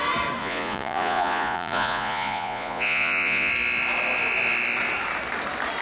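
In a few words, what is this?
buzzer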